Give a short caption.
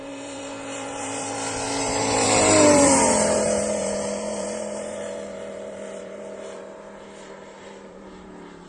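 Valach VM 250-R5 five-cylinder four-stroke radial engine in a radio-controlled model Fokker D.XXI flying a pass.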